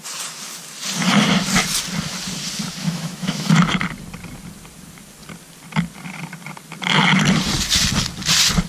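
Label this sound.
leaves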